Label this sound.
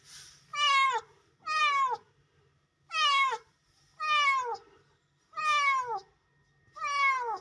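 kitten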